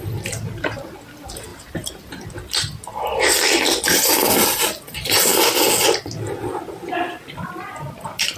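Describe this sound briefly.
A person eating noodles.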